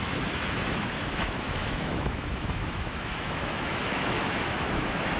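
Steady, loud rush of a whitewater rapid heard from the cockpit of a kayak as it runs through the waves and foam.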